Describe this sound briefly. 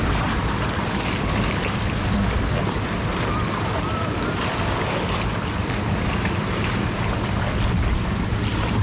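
Outdoor wind blowing on the microphone: a steady rush with low rumbling gusts and a few faint clicks.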